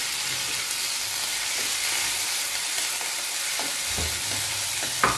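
Garlic, onion and chili paste sizzling in hot oil in a metal pan, a steady hiss, with a few sharp clinks of the metal ladle against the pan near the end.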